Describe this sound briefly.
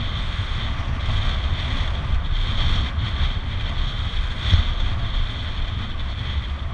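Wind rushing over the microphone of a camera on a road bicycle at speed: a continuous low buffeting rumble under a steady high hiss.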